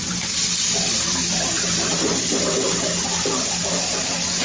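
Meat sizzling on a hot flat-top griddle: a steady hiss over a constant low hum, flaring up brighter about half a second in.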